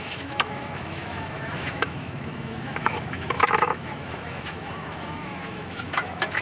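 Papaya being peeled with a knife in quick strokes, with scattered short clicks and scrapes of the blade. A cluster of them comes a little before four seconds in, over steady street background noise.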